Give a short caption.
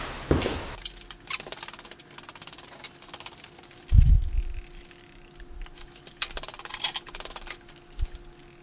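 Mostly quiet, with scattered faint clicks and knocks of plastic motor-oil bottles and the oil filler cap being handled at an open engine bay.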